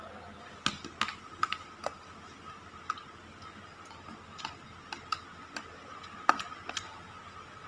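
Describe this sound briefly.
Metal spoon and fork clinking and scraping against a plate during a meal of fried rice: irregular sharp clicks.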